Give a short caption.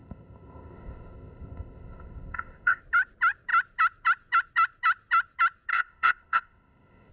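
Turkey yelps.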